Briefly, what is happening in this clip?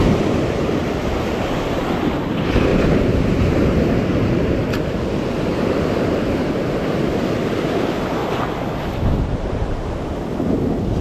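Small waves breaking and washing through shallow surf, with wind buffeting the microphone; the wash swells and eases a few times.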